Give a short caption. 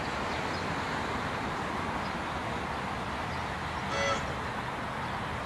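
Comeng suburban electric train pulling away from the station and drawing closer at low speed, heard as a low steady hum under outdoor background noise.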